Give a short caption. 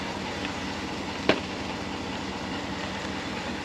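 Curbside junk being handled and loaded.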